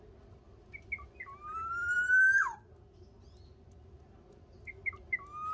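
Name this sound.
oriole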